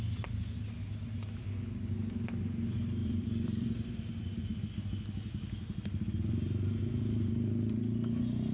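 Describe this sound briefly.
An engine running steadily.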